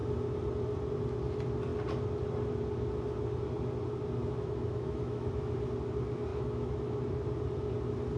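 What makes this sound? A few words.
hum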